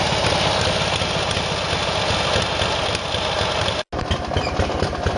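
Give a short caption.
Briggs & Stratton lawn-mower engine on a homemade go-kart, running with a rapid popping exhaust note from its short pipes.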